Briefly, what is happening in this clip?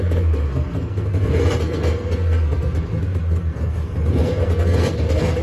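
Polaris two-stroke snowmobile engine being started: three short low bursts.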